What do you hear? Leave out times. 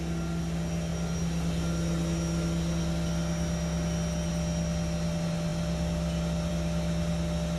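Haas VF-3SS vertical machining center's spindle running with a steady whine.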